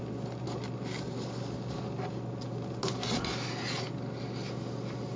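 Nylon 550 paracord sliding through a loop and rubbing against fingers: faint rustling scrapes, then a sharp click about three seconds in followed by about a second of rasping as the cord is drawn through.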